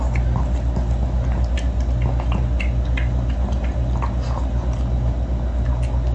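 A dog chewing pieces of cooked chicken from a stainless steel bowl: a run of small irregular clicks and smacks of mouth and teeth. A steady low hum runs underneath.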